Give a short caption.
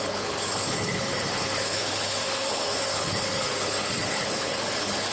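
Small radio-controlled helicopter hovering low: a steady whine and whir from its motor and rotor blades, holding an even pitch and level.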